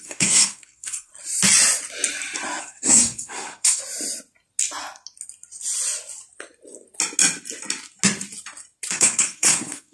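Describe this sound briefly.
Close-miked eating sounds: spoons and forks clinking and scraping on plates, mixed with slurping and chewing of spicy instant noodles and chatpate, in irregular short bursts with brief pauses.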